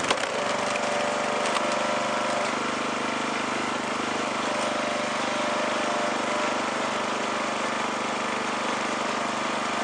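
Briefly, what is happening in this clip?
Wood splitter's small 5 hp gasoline engine running steadily, driving a newly fitted 11 gpm two-stage hydraulic pump. As the ram forces the wedge down into a tough oak round.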